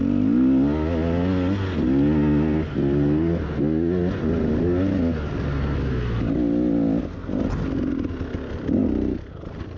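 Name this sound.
dirt bike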